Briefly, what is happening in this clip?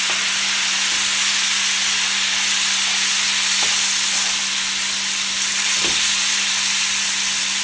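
Onion-and-tomato masala with a splash of hot water sizzling steadily in a frying pan over a gas burner turned up high, while a wooden spatula stirs it, with a few light knocks against the pan.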